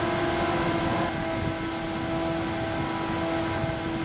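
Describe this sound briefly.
Bixler 3 RC plane's electric pusher motor and propeller running steadily in flight, heard from a camera mounted on the plane, with rushing air noise; the whine shifts down a little in pitch now and then as the throttle changes.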